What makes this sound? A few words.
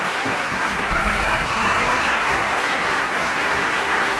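audience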